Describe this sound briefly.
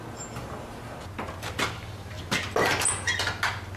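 Steel tongs and a red-hot Bowie knife blade clinking and scraping against a metal rack as the blade is hung on a hook to air-cool during normalizing.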